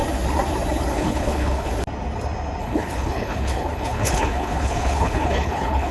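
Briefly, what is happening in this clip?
Steady low rumble of a KTX high-speed train running, heard from inside the carriage vestibule.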